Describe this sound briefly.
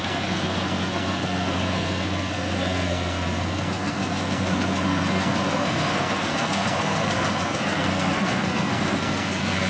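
Kubota DC-70 combine harvester running steadily while it cuts and threshes rice: a constant diesel engine drone with a steady low hum and machinery noise over it.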